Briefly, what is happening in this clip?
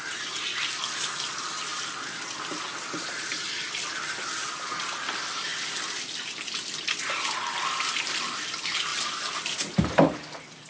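Grooming-tub spray nozzle running, water hissing steadily onto a wet dog's coat to rinse out shampoo.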